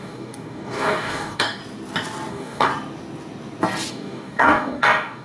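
Crockery set down on a glass tabletop: a china cup, saucer and bowl clink and knock about eight times, then a glass coffee carafe comes down with one of the sharpest knocks near the end.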